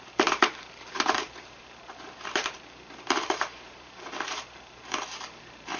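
Crisp, fortune-cookie-textured cinnamon cookie being chewed with the mouth closed: about seven short crunches, unevenly spaced.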